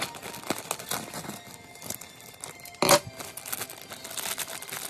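Thin clear plastic parts bags crinkling and rustling as they are handled and cut open, with one much louder sharp crackle about three seconds in.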